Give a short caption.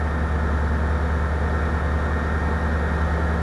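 An engine running steadily with a low hum.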